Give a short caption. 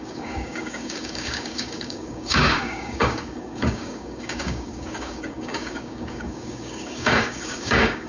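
Knife chopping onion on a cutting board: a couple of single knocks.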